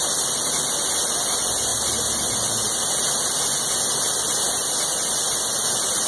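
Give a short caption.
Water pouring over a low dam wall into a stream, a steady unbroken rushing.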